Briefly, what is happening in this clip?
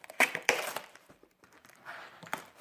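Scissors cutting packing tape on a cardboard parcel, with tape tearing and the cardboard box rustling and crinkling in irregular bursts.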